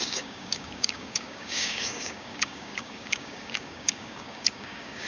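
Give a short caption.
Close chewing and mouth clicks as food is eaten.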